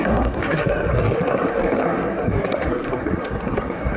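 Skateboard wheels rolling over concrete: a steady rumble broken by scattered clicks and knocks.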